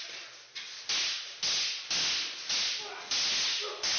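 Wooden fighting sticks striking in a fast sparring exchange: a run of about ten sharp cracks, roughly two a second, each with a short echo off the garage walls.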